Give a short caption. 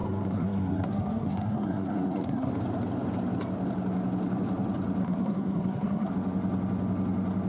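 Class 31 diesel-electric locomotive's English Electric 12SVT V12 diesel engine running steadily at low power soon after a cold start, with a deep, even hum.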